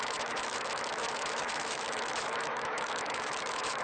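New Holland 3630 tractor's diesel engine running under heavy load as it pulls a loaded trailer with its front wheels lifted: a loud, steady noise.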